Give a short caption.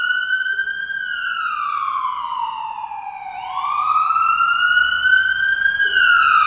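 Ambulance siren wailing.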